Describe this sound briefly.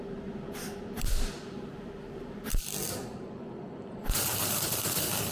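MIG welder arcing on car body sheet steel.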